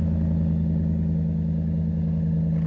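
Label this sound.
truck exhaust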